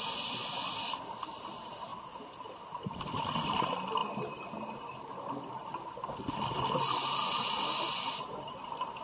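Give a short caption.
A scuba diver breathing through an open-circuit regulator.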